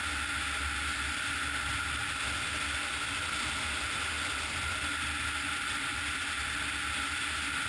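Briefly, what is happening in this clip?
Snowmobile engine and track running at steady cruising speed, a constant whine over a hiss of air and snow.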